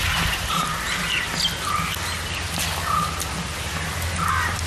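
Crows cawing in short calls, roughly one every second, over a steady low rumble, with a few faint sharp clicks in between.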